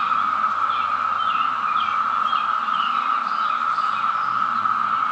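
Chorus of 17-year periodical cicadas: many males calling together to attract mates, a steady, unbroken high hum that is really, really loud.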